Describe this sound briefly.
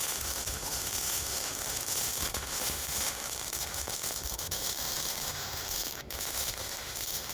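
Flux-core arc welding on steel with a Harbor Freight wire-feed welder.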